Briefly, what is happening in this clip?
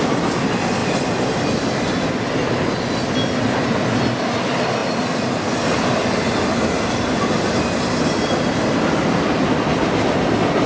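Double-stack intermodal container train rolling past: the steady, loud running noise of the well cars' steel wheels on the rails.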